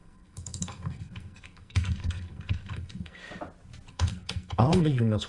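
Computer keyboard typing: a quick run of key clicks as a word in a query is deleted and retyped, stopping about three and a half seconds in.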